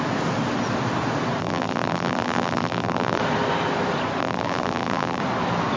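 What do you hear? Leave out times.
Steady road traffic from cars and buses, an even hum with engine tones rising and fading under it.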